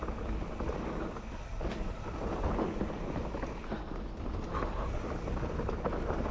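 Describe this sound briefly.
Mountain bike riding fast down a dirt forest trail: a steady rumble of tyres and rattling bike, with wind buffeting the microphone.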